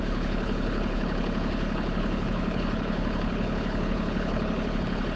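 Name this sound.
diesel engine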